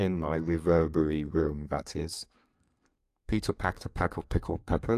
Speech > Solo speech
250728 Rode NT5-O Speech test
Subject : Testing 3 microphones in my reverbery room (Sennheiser MKE-600 , NT5 cardioid and omni capsule). At night with my house-mate sleeping and maybe a little ill so my voice isn't probably in it's best shape but tada. Date YMD : 2025 July 28 Location : Albi France. Rode NT5 with a omni capsule with a pop filter. Weather : Processing : Trimmed and normalised in Audacity. Notes : Speaking in a corner, into a clothes closet (to minimise the reverb by absorbing it with the clothes and shield it from the room via the doors.).
gear-testing, hardware-testing, Male, microphone-test, nt5-o, Omni, pop-filter, rode, test, voice